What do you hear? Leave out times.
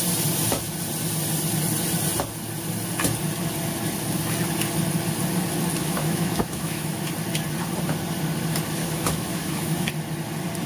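Whole shrimp sizzling in butter with garlic and ginger in a nonstick frying pan, stirred with a spatula that clicks against the pan now and then. A steady low hum runs underneath.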